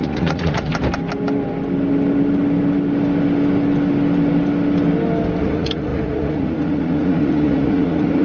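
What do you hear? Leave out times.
Cat 906M compact wheel loader's diesel engine and drive running steadily, the pitch stepping up and down several times as the throttle changes.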